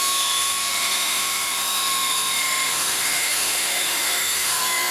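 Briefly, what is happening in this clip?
Milwaukee M18 Fuel brushless cordless track saw spinning up and cutting along its guide rail through a board at a bevel: a steady high whine that holds its pitch through the cut.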